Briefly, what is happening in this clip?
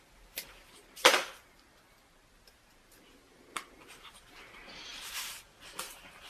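A sheet of gasket paper being handled and moved about on newspaper: scattered light clicks and short rustles.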